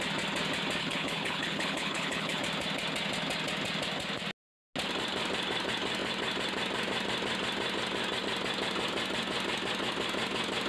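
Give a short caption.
A 12 HP Lister-type single-cylinder diesel engine running steadily with a fast, even firing beat, belt-driving a 2.5 kVA generator.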